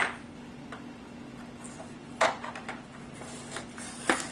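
A few small sharp taps and clicks of hand work on a hobby bench: tweezers put down on a cutting mat, and fingers pressing a decal and masking tape onto a plastic model truck body. The loudest tap comes right at the start, others about two and a half and four seconds in, over a faint steady hum.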